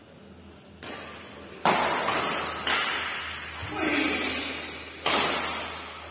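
Badminton rackets smashing a shuttlecock back and forth in a fast rally, several sharp cracks ringing through a large hall. Voices shout around the middle and again near the end.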